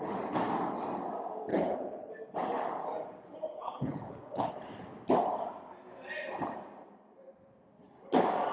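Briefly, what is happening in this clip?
A padel rally.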